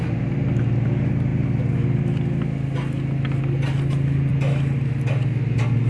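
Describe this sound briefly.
A steady low motor hum.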